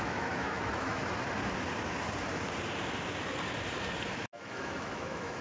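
Steady shopping-mall background noise, an even rumble and hiss with no clear single source. It drops out abruptly for an instant a little under four and a half seconds in, then carries on slightly quieter.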